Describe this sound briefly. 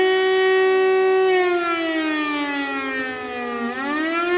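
Siemens-Schuckert Fm Si 40 high-tone electric air-raid siren sounding the rising and falling wail of the former German 'Fliegeralarm' signal, the warning of imminent air attack.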